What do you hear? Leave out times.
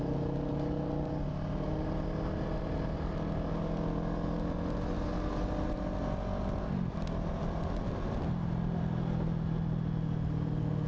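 Kawasaki ER-6n parallel-twin engine running under way at road speed. Its note climbs slowly and falls back several times, as with upshifts while accelerating.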